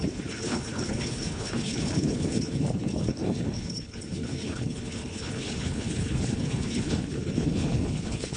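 Riding an open basket lift: wind buffeting the microphone over an irregular clatter from the lift's haul cable and tower sheaves, with a faint steady hum that stops near the end.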